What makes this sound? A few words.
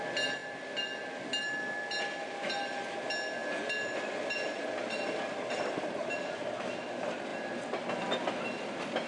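train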